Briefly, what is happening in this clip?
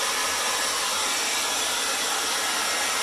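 Handheld hair dryer running steadily, blowing air across wet acrylic pour paint on a canvas to spread it.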